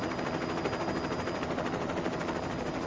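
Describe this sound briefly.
Helicopter rotor noise: a loud, rapid, continuous chopping with a steady hum beneath it, from a helicopter hovering close overhead during a cable hoist.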